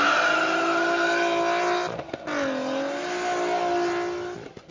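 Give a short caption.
5.6-litre W12 engine swapped into a VW Lupo, revved hard again and again, its pitch rising and falling. Later, heard from inside the cabin, it accelerates through the gears.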